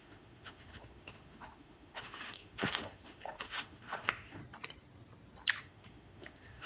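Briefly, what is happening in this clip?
A person chewing and biting food close to the microphone.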